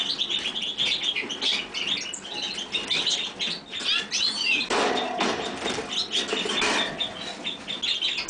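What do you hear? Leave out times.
Cage canary chirping and twittering.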